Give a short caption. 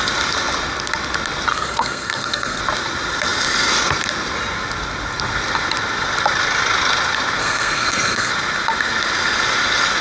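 Steady hiss of rain and wet road heard through a motorcycle-mounted camera.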